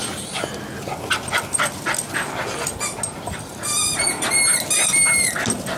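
Dog whimpering: a few short high-pitched whines about three and a half to four and a half seconds in, after a stretch of soft clicks and rustling.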